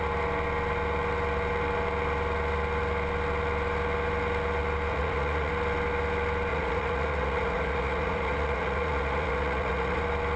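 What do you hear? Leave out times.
Ultralight trike's engine and propeller running steadily in cruise flight, a constant drone with a steady tone that drifts very slightly lower over time, heard from a camera on the wing frame along with the rush of the airflow.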